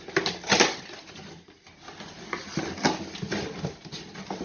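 Cardboard shipping box being opened and unpacked by hand: flaps pulled back and contents shifted, making irregular rustles, scrapes and taps, with a couple of sharper ones in the first second.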